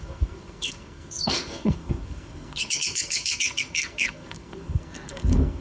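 Budgerigar calling: a single high chirp and a scratchy call, then a quick run of about a dozen sharp chirps about three seconds in. It is being held on a toy car against its will, which the owner takes for fear.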